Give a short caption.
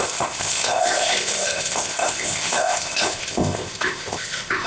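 Ground masala paste sizzling in hot oil in a pan while it is stirred with a spoon.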